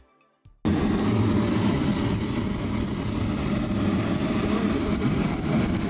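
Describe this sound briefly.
Small turbojet engines of a large radio-controlled Rafale model jet running on the ground: a loud steady rush with a thin high whine that slowly rises in pitch.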